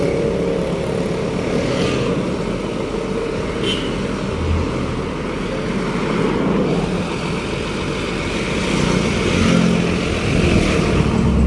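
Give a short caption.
Roadside traffic: bus and motorbike engines running and passing on a street, a steady traffic noise with swells as vehicles go by.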